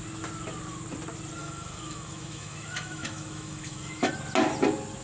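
A metal spoon clinks sharply against a steel bowl three times in quick succession near the end, as masala is scooped and knocked into the pot. Under it runs a steady low hum with faint rising-and-falling whistles.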